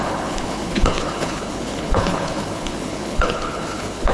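Slow footsteps on a tiled floor: five sharp steps about a second apart.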